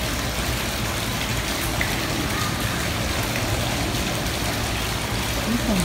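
Steady trickle and splash of water in a small garden koi pond.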